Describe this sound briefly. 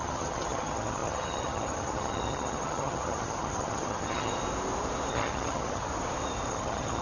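Steady high-pitched trill of background insects, an unbroken chorus.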